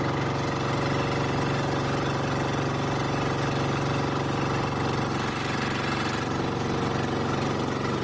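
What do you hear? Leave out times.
Motorized outrigger boat's engine running steadily under way.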